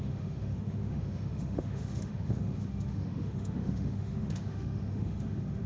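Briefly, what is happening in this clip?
Fast motorboat under way: a steady low engine drone mixed with the rush of its wake water.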